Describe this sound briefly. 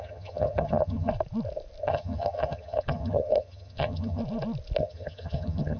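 Underwater gurgling of a diver's breathing bubbles, coming in short repeated runs over a steady hum.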